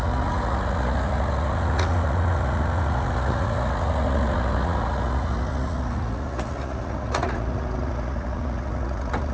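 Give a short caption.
Mini excavator's diesel engine running steadily under load as it digs into soft soil, with a strong low hum.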